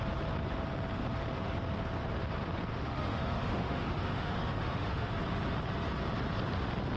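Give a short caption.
BMW R-series GS boxer-twin motorcycle at high speed, with engine and heavy wind noise steady on the bike-mounted microphone.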